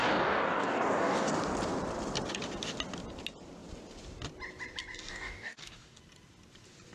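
A single muzzleloader rifle shot: one sharp boom with a long echoing rumble through the woods that dies away over about three seconds. Scattered rustles follow, and a short high-pitched call sounds about four and a half seconds in.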